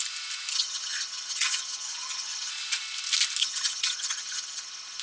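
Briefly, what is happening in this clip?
Hands handling a paper template against the rusted sheet-metal speaker tray: faint crinkling and scattered small clicks.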